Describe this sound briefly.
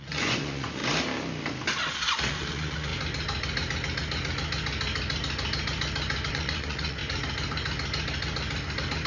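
Honda VTX1300 V-twin engine running after a carburetor clean-out and intake clamp fix.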